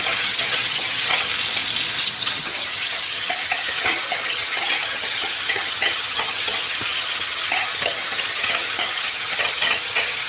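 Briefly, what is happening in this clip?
Ground chili, garlic and shallot spice paste frying in hot oil in a metal wok, sizzling steadily, with many short scrapes and taps of a spoon and metal spatula against the wok as it is added and stirred.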